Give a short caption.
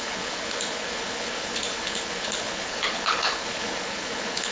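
Computer keyboard keystrokes and mouse clicks, irregular single clicks and a few short clusters, over a steady background hiss.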